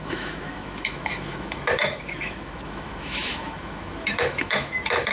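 Metal knife and fork clinking and scraping on a china plate while cutting food. Scattered clinks, a sharp one about one and a half seconds in and a quick run of them near the end.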